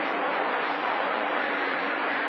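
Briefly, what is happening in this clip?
CB radio receiving skip on channel 28.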